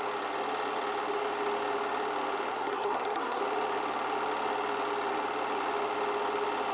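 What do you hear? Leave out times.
8mm film projector running: a steady whir with a constant hum.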